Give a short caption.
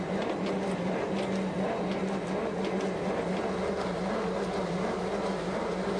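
Small fishing boats' engines running steadily under way, with water noise around them; the engine tone changes abruptly several times.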